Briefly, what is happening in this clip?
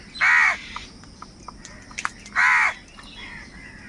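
A flock of house crows cawing: many short caws in quick runs, some overlapping.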